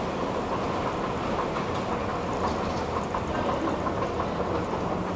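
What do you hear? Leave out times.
Escalator running while carrying a rider upward: a steady mechanical rumble and clatter of the moving steps and drive.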